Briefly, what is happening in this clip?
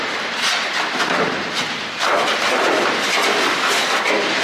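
A 3D-printed air-con tube being pushed and worked into a van's metal A-pillar to test its fit: irregular knocks, clunks and scraping.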